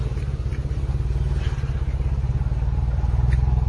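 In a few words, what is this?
car engine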